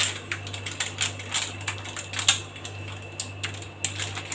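Spoon scraping and tapping against a paper-lined baking tray as a spinach and egg mixture is spread, a string of irregular light clicks and scrapes. A steady low hum runs underneath.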